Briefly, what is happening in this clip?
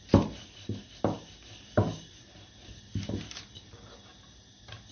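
A bottle used as a rolling pin on dough on a wooden board: a dozen or so irregular knocks and thuds, some in quick pairs, with quiet rubbing between them.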